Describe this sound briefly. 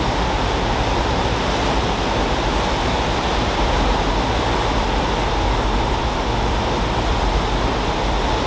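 Steady rushing of churned sea water and wind aboard a wave-piercing high-speed car ferry under way, powered by water jets, with a low rumble underneath.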